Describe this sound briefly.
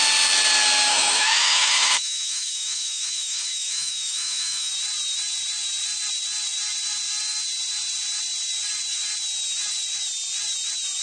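Light, irregular knocks and clicks of a wooden handle blank being clamped and worked by hand.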